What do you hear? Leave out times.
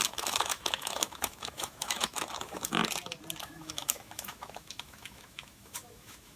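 Packaging being opened by hand.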